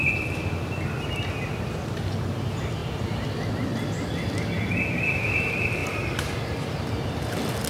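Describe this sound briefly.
Several songbirds singing.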